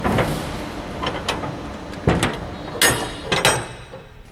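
Several sharp clicks and knocks, about half a dozen, over a low steady background hum, fading out near the end.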